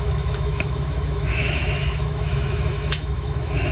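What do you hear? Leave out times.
A thin steel pry tool scraping along the seam of a smartphone's plastic frame as it is levered open, in two short scratches with a few light clicks, over a steady low background hum.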